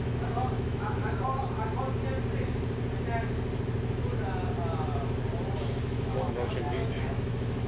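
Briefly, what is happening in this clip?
Interior drivetrain noise of an Orion VII hybrid bus, with a Cummins ISB diesel and a BAE Systems HybriDrive, heard from the rear seats: a loud, steady hum made of several tones.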